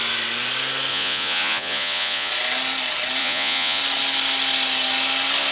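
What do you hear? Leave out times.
Handheld two-stroke petrol cut-off saw grinding through steel with an abrasive disc, a high hiss over the engine note.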